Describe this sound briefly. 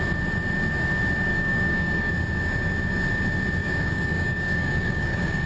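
Helicopter cabin noise in flight: the rotor and engine drone steadily, with a steady high whine running over it.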